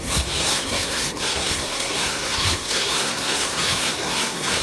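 Hand-cranked ice auger scraping steadily as its sharp tip blades bore into glacier ice.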